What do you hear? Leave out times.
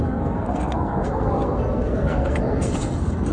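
Steady outdoor background noise, mostly a low rumble.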